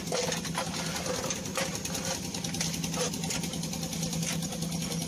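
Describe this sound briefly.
A steady machine hum with a fast, even pulse runs throughout, with a few sharp metallic clinks of hand tools against the truck's radiator mounting.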